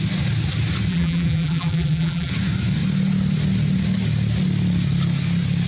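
An engine running steadily with a low, unchanging drone.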